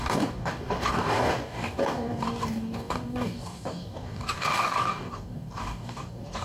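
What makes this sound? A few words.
paper slips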